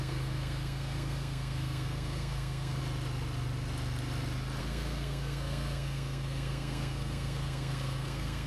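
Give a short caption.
Off-road vehicle engine running steadily under way.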